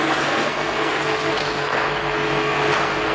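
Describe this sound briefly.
Heavy engine of a police water cannon truck running steadily under a loud hiss.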